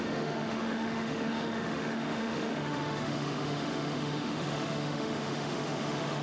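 Forage harvester and tractor running steadily under load while the harvester's spout blows chopped grass into the trailer: a constant heavy machine drone with a steady rushing noise over it.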